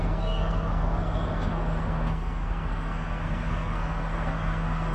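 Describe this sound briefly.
S12 diesel multiple unit's engine idling steadily with a low hum while the train stands still.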